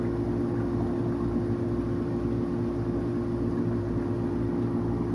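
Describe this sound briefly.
Steady low hum of an aquarium pump motor, with a few fixed tones that do not change.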